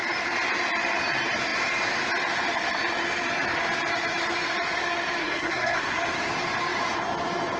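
Autorack freight cars rolling past close by: a loud, steady rumble and rattle of wheels on the rails, with faint steady whining tones running through it.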